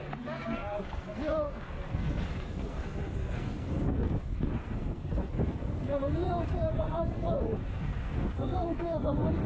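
Wind buffeting a helmet-mounted camera microphone at speed during a mountain-bike descent, with the steady rumble of tyres on a rough dirt trail. Untranscribed voice sounds come through near the start and again in the second half.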